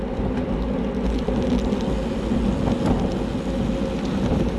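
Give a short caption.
Wind buffeting the microphone of a handlebar-mounted camera on a road bike at race speed, over a steady rumble and hum from the tyres on the road.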